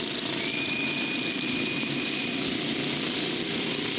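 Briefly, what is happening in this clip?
Pacer motorcycles of a motor-paced track race running laps, a steady, continuous engine drone.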